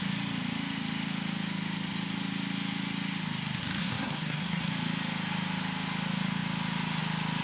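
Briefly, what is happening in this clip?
Garden tractor engine running steadily under load as it pulls a plow through garden soil, with a few brief dips in engine speed and sharp knocks.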